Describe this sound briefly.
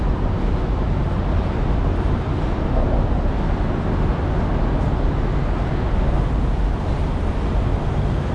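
Steady low rumble of road traffic passing on the elevated highway overhead and the street alongside.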